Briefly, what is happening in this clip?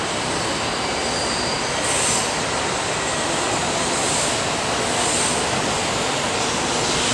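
Two coupled KiHa 25 diesel railcars approaching slowly, their diesel engines and running gear a steady noise that grows gradually louder.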